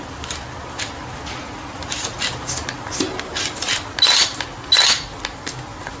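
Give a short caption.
Hairdressing scissors snipping through wet hair: sharp snips at irregular intervals, several in close pairs, with quieter clicks in between.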